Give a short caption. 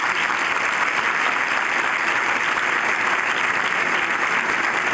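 The orchestra's last chord dies away.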